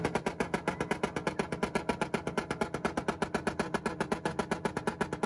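An Acura's engine revs up, then is held on a two-step launch limiter, stuttering in rapid, even pops about eight times a second.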